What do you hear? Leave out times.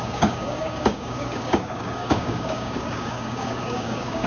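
Electric meat grinder running with a steady motor hum.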